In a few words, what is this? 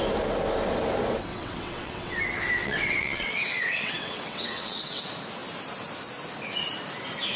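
welding arc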